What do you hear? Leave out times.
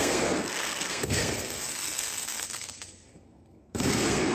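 Aerial fireworks going off.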